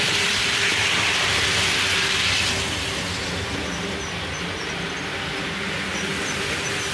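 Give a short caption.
HO scale model trains running on the layout track: a steady rolling hum.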